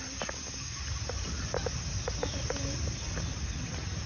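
Baby monkey sucking milk from a feeding bottle: soft, irregular sucking clicks that come faster near the end, over a steady high hiss of insects.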